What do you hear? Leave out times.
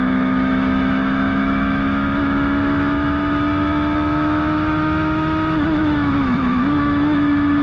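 Radical SR3 race car's motorcycle-derived four-cylinder engine running hard at high revs, heard from the open cockpit on track.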